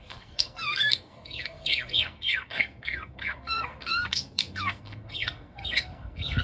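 Budgerigar warbling: a fast chattering run of short chirps and squawks, several a second.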